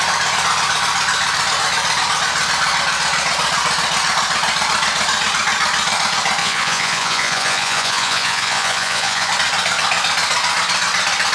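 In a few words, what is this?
motorcycle engine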